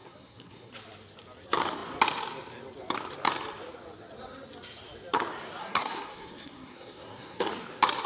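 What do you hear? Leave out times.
Frontenis rally: sharp cracks of the rubber ball struck by strung rackets and hitting the frontón wall, each with a short echo.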